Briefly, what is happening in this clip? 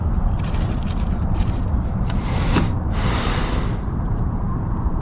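Light clicks and scrapes of a hard plastic crankbait and its treble hooks being worked loose from a crappie's mouth by hand, over a steady low rumble.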